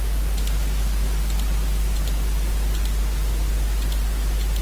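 Computer mouse clicking: a series of faint, irregular clicks as polygons are picked one by one, over a steady low hum.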